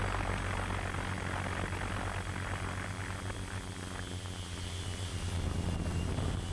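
Electric motors and propellers of a Tarot 650 quadcopter droning steadily in flight, heard from the GoPro mounted on its frame. A thin high whine comes in about two-thirds of the way through.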